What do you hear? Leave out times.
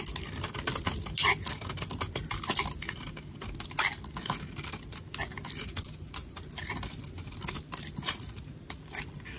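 Snap-off utility knife blade carving and shaving a bar of charcoal and rosehip oil soap: a quick, irregular run of crisp crunching scrapes as soap curls flake off.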